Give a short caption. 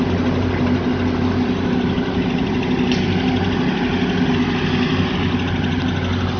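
Volvo EC210 BLC excavator's diesel engine running steadily under load as it works its hydraulics, swinging and dumping buckets of sand into a dump truck.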